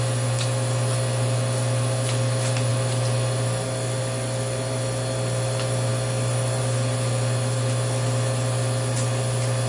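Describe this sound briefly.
Steady low hum of a running freezer's compressor, with a few faint clicks from handling the phone.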